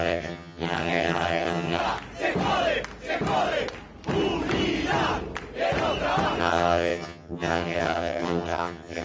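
A crowd of protesters chanting a slogan together, shouted phrases repeating with short breaks between them.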